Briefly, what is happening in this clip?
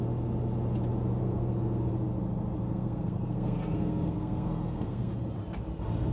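Heavy truck's diesel engine running steadily as the semi pulls slowly through a yard, heard from inside the cab.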